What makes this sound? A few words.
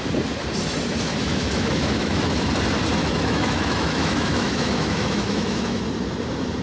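freight train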